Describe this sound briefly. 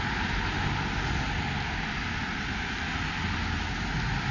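Road traffic passing on a multi-lane street: cars swell up and fade as they go by, over a steady low hum of engines.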